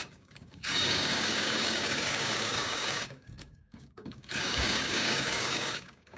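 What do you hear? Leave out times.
Cordless drill with a masonry bit boring into the mortar (grout) joint of a compressed earth block wall.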